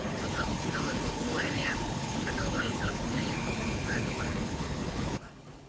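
Loud, steady running noise of a bottling plant's preform feed and stretch blow-moulding machinery, with a faint steady whine over it. It drops suddenly about five seconds in to a much quieter hum.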